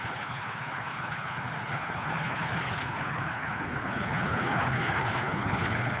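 Heavy aerial-lift truck driving by on a road with other traffic: diesel engine running under steady tyre and road noise, growing a little louder toward the end.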